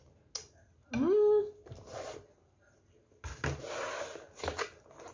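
A woman's short closed-mouth 'mmm' while eating soup, rising in pitch and then held for about half a second, followed by breathy sounds and a sharp click near the end.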